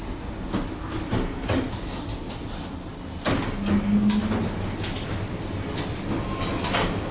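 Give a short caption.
Cabin sound of a 40-year-old Class 314 electric multiple unit on the move: a steady running rumble with the wheels clicking over rail joints.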